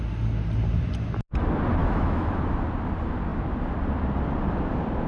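A low steady background rumble, then after an abrupt cut about a second in, louder street ambience: a steady wash of road-traffic noise.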